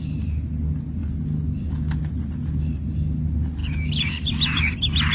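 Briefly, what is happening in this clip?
Asian bee-eater nestlings chirping: rapid high-pitched chirps in several bursts.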